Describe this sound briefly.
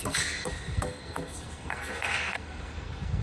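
Table tennis ball clicking off paddles and the table in quick rallies, with a few short high squeaks in between.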